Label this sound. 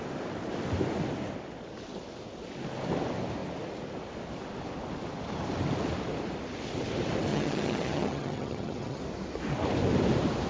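sea waves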